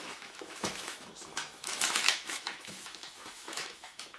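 Brown wrapping paper on a cardboard parcel crinkling and tearing as it is handled and pulled off, in irregular rustles with a few louder crackles.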